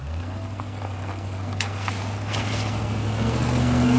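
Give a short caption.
1994 Range Rover Classic's 3.9-litre Rover V8 idling.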